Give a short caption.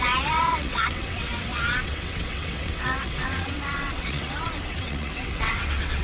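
Steady low engine and road rumble of a vehicle, with indistinct voices in short snatches over it.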